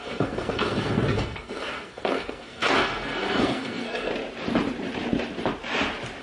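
Window blinds being opened out of sight: a run of rustling and clattering, with one sharp clack about two and a half seconds in that is the loudest sound.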